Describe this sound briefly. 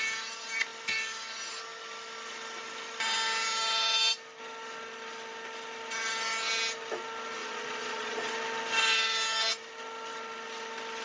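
Jointer-planer motor humming steadily while a rough tree-trunk log is pushed over its cutterhead, each of several passes bringing a burst of planing noise.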